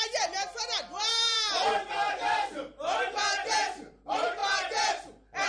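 A woman shouting fervent prayer in loud phrases with short breaks, rising to a long high cry about a second in.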